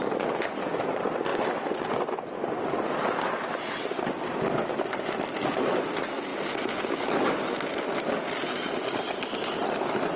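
Many fireworks and firecrackers going off at once: a steady, dense din of overlapping pops, crackles and bangs, with no break.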